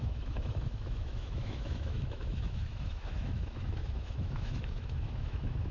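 Wind buffeting the microphone of a chest-mounted camera on a moving mountain bike: a steady, heavy low rumble with scattered faint knocks.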